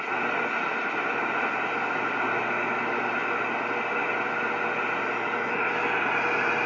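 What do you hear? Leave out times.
Zenith Royal 1000 Trans-Oceanic transistor shortwave radio playing a steady hiss of static, with several steady whistling tones running through it, while tuned to an upper shortwave band where no station is coming in.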